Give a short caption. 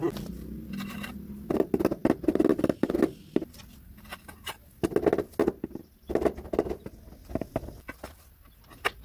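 Rubber mallet tapping ceramic floor tiles down into their bed of tile adhesive: several bursts of quick, dull knocks with pauses between.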